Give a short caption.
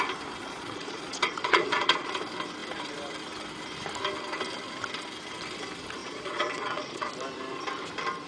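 A steel wire rope working against the ferry's steel post under a wooden lever, giving irregular metallic clicks, knocks and creaks.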